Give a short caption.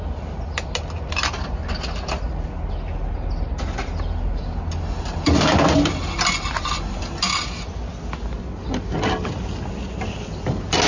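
Coins clinking into an old sake vending machine's coin slot.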